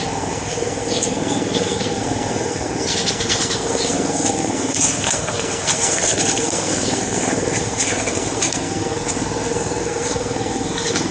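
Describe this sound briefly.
Newborn kittens nursing and shuffling against their mother.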